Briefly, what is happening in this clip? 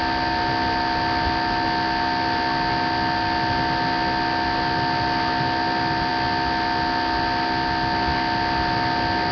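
Steady electrical hum and hiss, with several fixed tones that never change.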